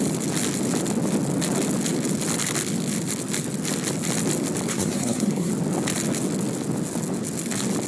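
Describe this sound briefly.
Wind buffeting the microphone of a camera carried on a moving bicycle, heard as a steady, loud rumble without a break.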